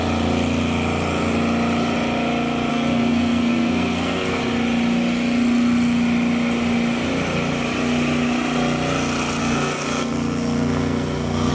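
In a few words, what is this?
car burnout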